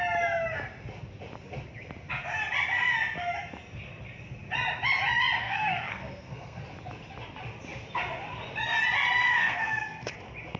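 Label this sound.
rooster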